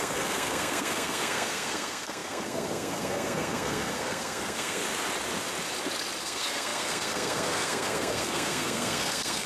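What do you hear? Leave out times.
Small waves washing up a sandy beach.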